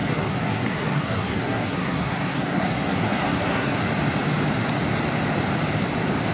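Steady rush of surf breaking along the beach, with one faint click about four and a half seconds in.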